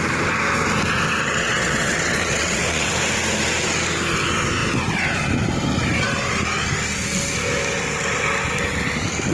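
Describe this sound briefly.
Farmtrac 60 tractor's diesel engine running steadily under load as the Maschio mulcher behind it shreds straw stubble.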